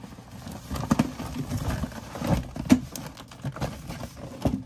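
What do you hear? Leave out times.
Black plastic 4-inch nursery pots and their tray knocking and scraping as a heavy tray of potted plants is set down and shuffled into place on a shelf, with a run of irregular clatters and thumps.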